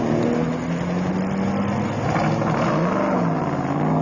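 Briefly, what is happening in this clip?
Several sports car engines accelerating away one after another. Each revs up and drops back as it shifts gear, so the pitch climbs and falls again and again.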